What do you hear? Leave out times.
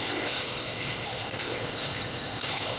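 Bottle gourd pieces and masala paste frying in oil in a pan, sizzling steadily while a spatula stirs them.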